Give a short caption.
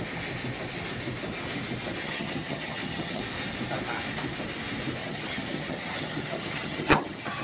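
Wurlitzer 125 band organ's mechanism running with no tune playing: a steady airy hiss with light mechanical clatter.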